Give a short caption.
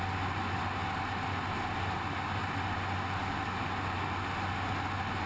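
Airplane in flight heard from a wing-mounted GoPro: a steady, unchanging engine drone with a low hum, under rushing airflow over the camera.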